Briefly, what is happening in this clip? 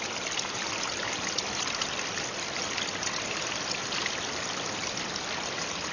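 Small brook running steadily down a narrow, stony channel.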